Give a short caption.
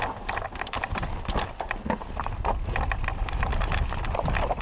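Mountain bike descending a rocky trail: tyres clattering over loose stones with rapid, irregular knocks and rattles from the bike, over a steady low rumble.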